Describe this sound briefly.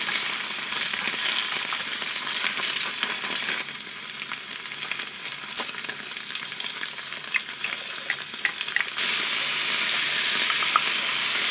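Food sizzling as it fries in a pan, a dense steady hiss.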